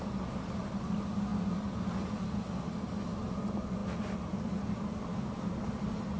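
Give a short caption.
Steady machine hum of restaurant ventilation filling the room.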